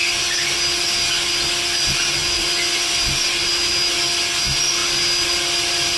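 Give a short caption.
DeWalt cordless drill running steadily as a larger bit bores out pilot holes in drywall to take butterfly wing-nut anchors.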